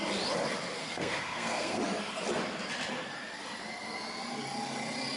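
Radio-controlled monster truck driving, its electric motor and gears whining, the pitch rising and falling with the throttle, with a few light knocks.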